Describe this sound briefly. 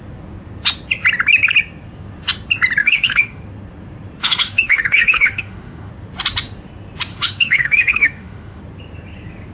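White-eared bulbul singing.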